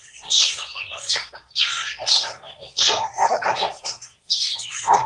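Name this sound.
animal calls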